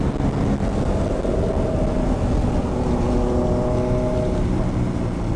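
Motorcycle engine and exhaust running under way, a steady engine note with a slight rise in pitch partway through, described as a really fierce exhaust sound.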